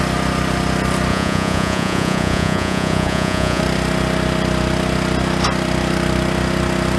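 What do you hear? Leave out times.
Firewood processor running steadily under its engine. A faint whine rises and drops out at times, and there are a few light clicks.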